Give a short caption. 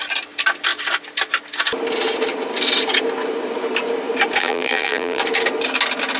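Irregular clicks and wooden knocks from a plywood flip-top tool cart worked by hand, as its side locking knobs are turned and the top is flipped over.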